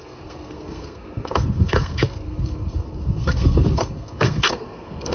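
Wheeled luggage bags being hauled out of a car trunk onto pavement: scraping and rumbling, with several sharp knocks and clunks as the bags hit and are handled.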